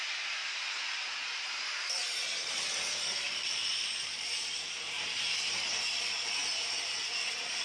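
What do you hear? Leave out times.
A woodworking power tool runs continuously as a steady hiss, with a few short breaks.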